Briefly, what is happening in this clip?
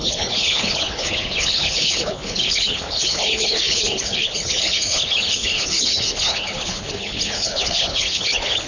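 Many caged pet birds chirping and twittering at once in a dense, unbroken chorus, with a few sharper calls standing out. People's voices murmur underneath.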